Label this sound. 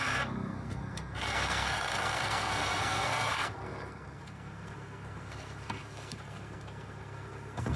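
stove pipe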